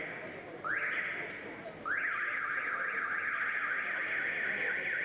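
A siren-like wail: three short rising whoops about a second apart, then a long one that warbles rapidly up and down for over three seconds.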